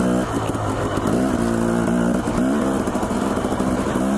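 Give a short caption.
Dirt bike engine running hard, its pitch rising and falling over and over as the throttle is opened and shut.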